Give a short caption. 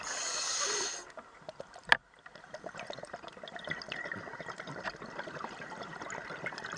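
A scuba diver breathing through a regulator underwater.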